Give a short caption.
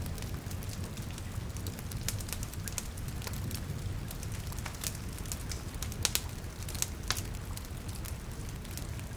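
Rain and fireplace ambience.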